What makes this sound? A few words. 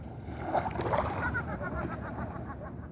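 voice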